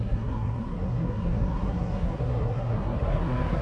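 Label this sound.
van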